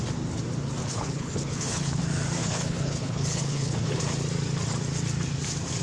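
A steady low engine drone with wind noise on the microphone, and brief crackles of dry leaves underfoot.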